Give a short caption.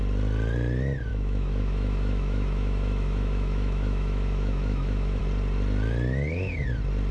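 2008 Yamaha FZ1's inline-four engine idling with a steady whine.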